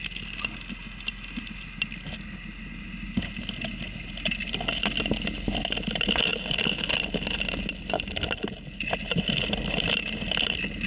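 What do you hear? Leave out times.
Heard underwater, a 3-inch gold dredge's suction nozzle sucks up streambed gravel. Stones click and clatter into the intake over the steady drone of the dredge's engine and pump.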